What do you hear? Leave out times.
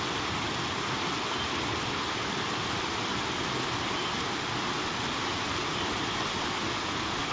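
Steady rushing of a mountain stream flowing over rocks, starting as a quieter hiss.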